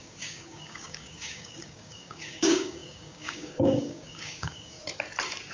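Hot water poured from a plastic cup onto instant noodles, a faint trickling with small drips, and a sharp knock near four seconds in.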